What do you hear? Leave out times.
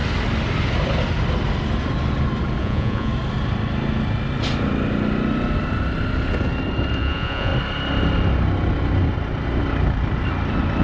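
Motorcycle riding on a rough unpaved road: steady wind on the microphone and road noise, with trucks passing.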